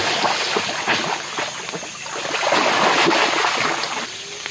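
A giant snakehead (toman) thrashing at the surface on a fishing line, a run of splashes and slaps in the water, loudest about three seconds in. The splashing dies down near the end.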